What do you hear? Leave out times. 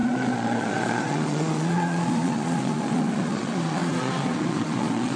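A pack of 1600 cc-class autocross cars racing on a dirt track, their engines revving, pitch rising and falling as they accelerate and lift through the bend.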